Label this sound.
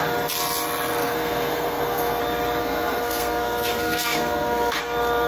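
jointer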